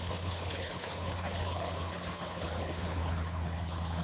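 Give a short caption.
Kubota DC-70 Plus rice combine harvester running under load while cutting and threshing rice.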